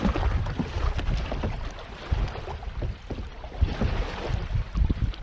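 Canoe moving along a swift river: water rushing and splashing against the hull, with wind buffeting the microphone in irregular low rumbles.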